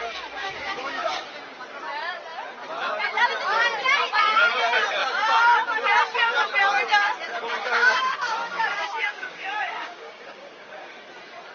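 A crowd of people chattering, many voices talking over one another at once. The talk grows livelier from about two and a half seconds in and thins out near the end.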